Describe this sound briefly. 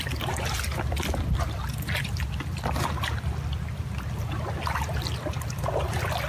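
Shallow seawater trickling and sloshing around rocks on a reef flat, with scattered small clicks and splashes over a steady low rumble.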